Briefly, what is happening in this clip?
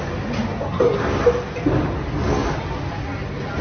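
Voices talking in the background over a steady low rumble, with a few light clinks of metal utensils against bowls.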